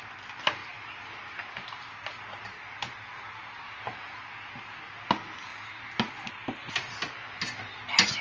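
Wooden spoon knocking and scraping against a ceramic plate and a metal pot as chicken curry is spooned onto rice: scattered light clicks, more frequent in the second half.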